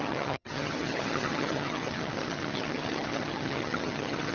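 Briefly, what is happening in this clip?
Shallow rocky stream running steadily over stones.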